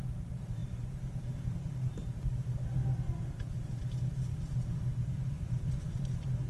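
Steady low machine-like hum, with a few faint clicks around the middle and later on.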